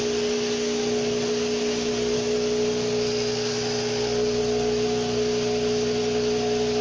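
Sheep-shearing handpiece running with a steady, even hum while crutching a lamb, clipping the wool from around its tail and crotch.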